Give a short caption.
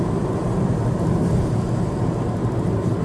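Car driving along a road, heard from inside the cabin: a steady low rumble of engine and tyres, swelling briefly a couple of times.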